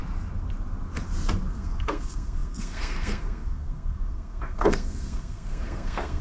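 Fingers working a piece of paint protection film at a car hood's edge: several faint, short rubbing and tapping sounds over a low steady hum.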